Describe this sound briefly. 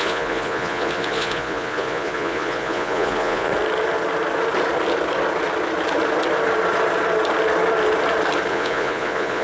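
Tractor engine running steadily while driving, heard from on board close to its exhaust stack.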